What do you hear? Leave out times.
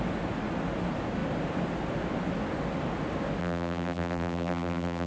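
Ships' engines under way, a steady drone with a constant low hum, over the rushing wash of propeller-churned water.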